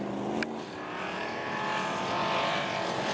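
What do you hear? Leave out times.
Several ice-racing cars' engines running and revving on a frozen-lake track, their pitches rising and falling as they accelerate and back off through the corners, with more than one engine heard at once.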